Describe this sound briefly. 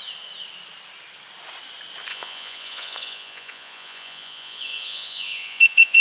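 Insects droning steadily in several high, unchanging tones, with scattered short bird chirps.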